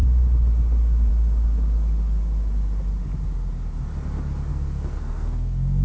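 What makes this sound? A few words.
car engine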